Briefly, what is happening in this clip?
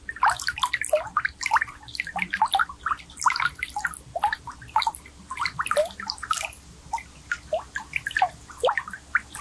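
Water from a swimming pool jet bubbling and gurgling, heard from under the water: a rapid, irregular stream of small plops over a faint steady low hum.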